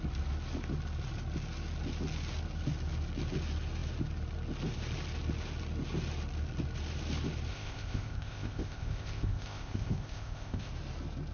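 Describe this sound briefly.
Storm rain and wind beating on a car, heard from inside the cabin as it drives slowly through flooded streets, over a steady low rumble of engine and wind.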